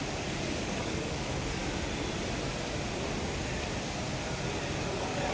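Steady indoor background noise: an even, low hum like a shopping centre's air conditioning, with no distinct events.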